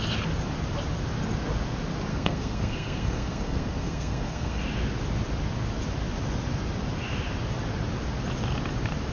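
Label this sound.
tree frog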